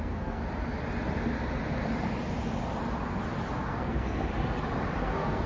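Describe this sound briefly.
Urban street ambience: a steady rumble of road traffic with a general outdoor wash of noise.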